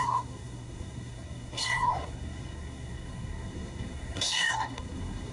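Silver Bengal kitten meowing three times, short high mews that rise and fall in pitch, spaced about two seconds apart; the third is the loudest.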